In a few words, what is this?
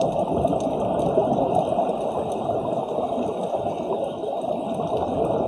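bubbles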